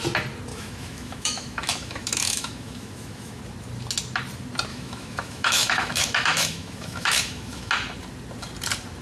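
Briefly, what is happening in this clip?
Hand ratchet and socket clicking in short runs, a few times over, with light metal clinks, as nuts are backed off a transmission shift bracket.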